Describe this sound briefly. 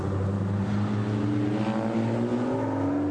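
Car engines revving and accelerating as cars drive past one after another, their pitch rising and falling repeatedly.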